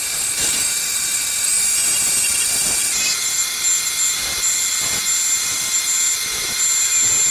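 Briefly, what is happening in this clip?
Wood lathe running with a turning gouge cutting into a spinning camphor laurel bowl: a steady high whine over a hiss of cutting.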